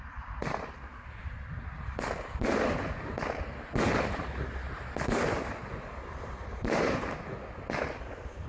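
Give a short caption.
A Superior Fireworks 'Glamourous' 16-shot consumer firework battery (cake) with 25 mm tubes firing.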